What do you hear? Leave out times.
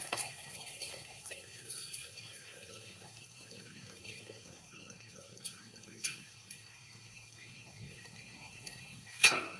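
Beaten egg frying in hot oil in a kadai.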